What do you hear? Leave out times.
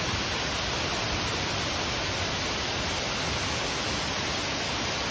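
Steady rush of Shiraito Falls, many thin cascades pouring down a cliff, together with a shallow stream running over rocks.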